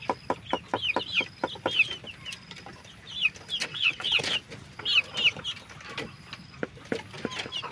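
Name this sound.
knife chopping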